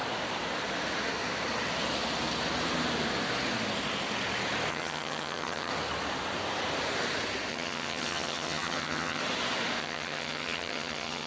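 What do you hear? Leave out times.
Road traffic passing close by: cars, a bus and a van, a steady rush of engine and tyre noise that swells as each vehicle goes past.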